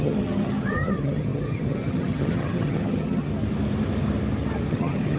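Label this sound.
jet ski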